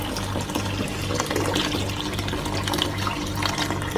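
Liquid poured in a steady stream from a pot into a large stainless steel stockpot of broth, splashing continuously into the liquid.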